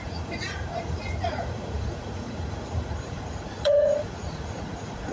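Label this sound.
clicks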